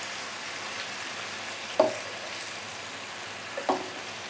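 Marinated chicken drumsticks sizzling in oil in a nonstick frying pan over medium-low heat, with two sharp knocks of tongs against the pan as the pieces are turned, about two seconds in and again near the end.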